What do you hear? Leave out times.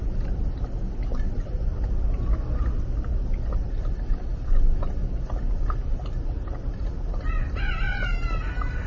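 A dog eating from a stainless steel bowl close by: scattered small clicks and crunches over a steady low background rumble.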